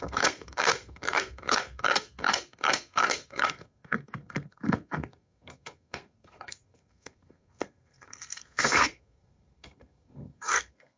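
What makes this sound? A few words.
rubber balloon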